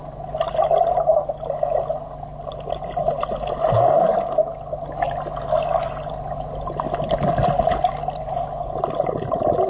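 Muffled underwater pool sound picked up by a submerged camera: a steady water rush with gurgling and bubbling. The loudest burst comes about four seconds in, and the sound cuts off abruptly near the end.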